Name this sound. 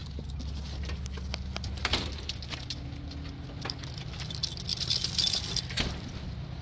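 metal jingle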